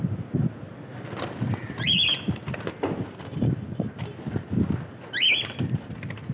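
Cage birds fluttering in a wire aviary amid knocks and rustling as a clay nesting pot and its straw are handled. A bird gives a short rising chirp three times.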